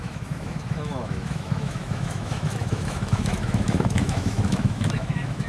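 Hoofbeats of two racehorses galloping on a dirt track: a rapid, dense drumming of hooves that grows a little louder past the middle as they go by.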